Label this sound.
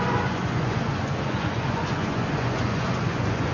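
egg whisking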